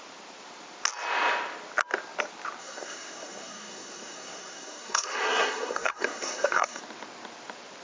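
PCP air rifle shots: two sharp cracks about four seconds apart. Each is trailed by a short rushing hiss and followed about a second later by further sharp clicks.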